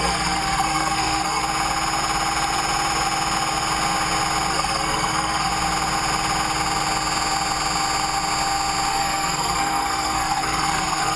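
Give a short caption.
Align T-Rex 550E electric RC helicopter heard through its onboard camera in flight: a steady whine of several tones from the motor, gears and rotor.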